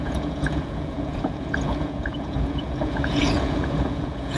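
Toyota Corolla DX driving, heard from inside the cabin: steady low engine and road rumble with small scattered clicks.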